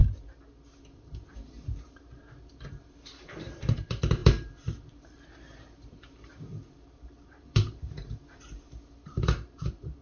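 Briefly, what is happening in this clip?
Scattered clicks and knocks of metal and plastic as a copier fuser's lower pressure roller.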